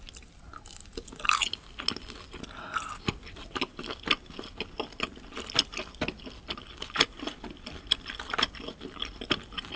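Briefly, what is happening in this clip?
Chewing of grilled skewered meat, with many small mouth clicks and smacks in quick succession.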